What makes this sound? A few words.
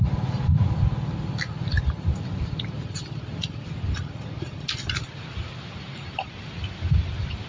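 monkey chewing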